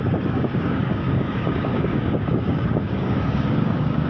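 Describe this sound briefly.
Motor scooter riding slowly through city traffic: its engine and road noise run steadily, mixed with the sound of the surrounding traffic.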